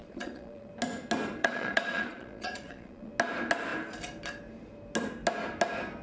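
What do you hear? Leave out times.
Belt grinder running with a small metal piece held against the moving belt, a steady grinding hiss.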